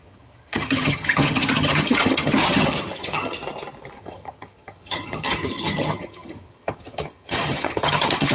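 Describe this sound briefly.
Black-capped lory bathing in a water bowl.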